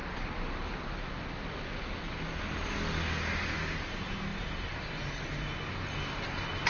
Sec., Minsheng E. Rd., Songshan Dist., Taipei City - Traffic noise
29 October 2012, 15:13